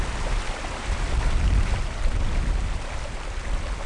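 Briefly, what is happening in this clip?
Small mountain waterfall splashing over rocks: a steady rush of water with a deep rumble underneath.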